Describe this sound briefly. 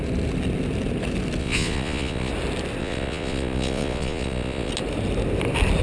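A clear plastic zip bag holding a handheld Geiger counter rustling and crinkling in the hand over a low, steady handling rumble. A few isolated sharp clicks stand out.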